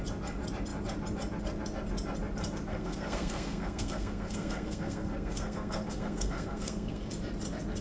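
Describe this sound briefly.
Grooming scissors snipping the fur around a large dog's paw: a quick, uneven run of small clicks, faint against a low steady hum.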